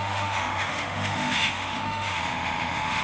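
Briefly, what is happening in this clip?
Backpack brush cutter's small petrol engine running under load, its pitch wavering up and down as the blade cuts through undergrowth.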